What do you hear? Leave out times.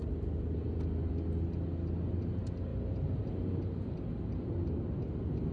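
Nissan Micra K13's 1.2-litre three-cylinder petrol engine accelerating hard onto a motorway, heard from inside the cabin.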